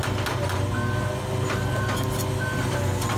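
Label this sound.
hydraulic breaker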